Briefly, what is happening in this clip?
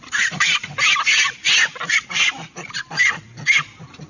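Macaques shrieking and squealing in a rapid flurry of short, high-pitched calls.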